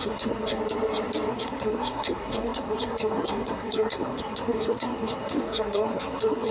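Cow milking machine running: the pulsator clicks rapidly and evenly, several times a second, over the steady hum of the vacuum pump, with the teat cups attached and milking.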